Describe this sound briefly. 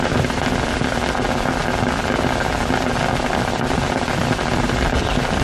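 Steady rain ambience with frequent small crackling pops throughout, over a faint steady hum.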